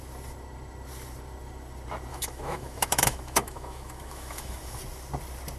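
Steady low rumble of a car driving, heard from inside the cabin, with a quick cluster of sharp clicks and rattles about three seconds in.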